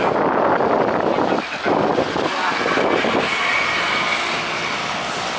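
Airbus A320-200 airliner rolling out on the runway after touchdown, its jet engines giving a loud, steady rush that swells twice and then eases, with a faint high whine near the end.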